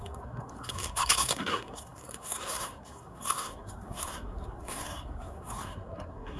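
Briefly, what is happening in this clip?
Someone chewing crunchy Pom-Bär potato snacks.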